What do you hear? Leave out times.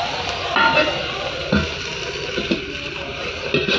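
Leafy greens sizzling loudly in a hot iron kadai while a spatula stirs them.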